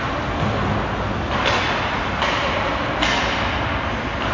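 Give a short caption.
Ice hockey play: skate blades scraping and sticks and pucks knocking on the ice and boards, with players' shouts.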